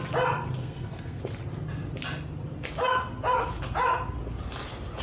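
A dog barking: two short barks at the start, then three more in quick succession about two and a half to three and a half seconds in.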